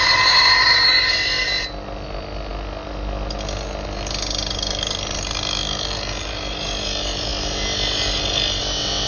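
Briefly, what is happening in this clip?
Electric bench grinder running while a steel meat cleaver blade is pressed against its abrasive stone wheel, grinding the blade in passes.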